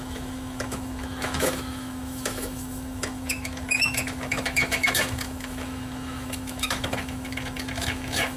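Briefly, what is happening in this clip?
Steady hum from the running tape transport of an opened Sony SLV701 VHS VCR, with scattered light scrapes and clicks from cleaning and handling parts of the tape path with a cotton swab.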